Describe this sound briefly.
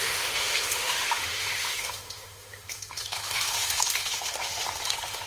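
Meat broth poured from a glass measuring jug into a large pot, splashing steadily as the pot fills.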